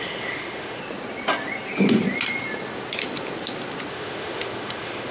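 Light metallic clicks and clinks of a pliers wrench and a small ball bearing on its bolt being handled, with a cluster of louder knocks a little over one and a half seconds in and a few scattered ticks after.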